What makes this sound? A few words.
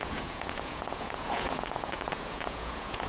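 clicks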